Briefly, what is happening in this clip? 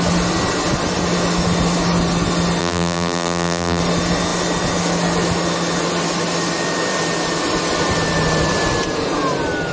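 Homemade jet engine on a test run: loud rushing air with a high, steady turbine whine and a low hum.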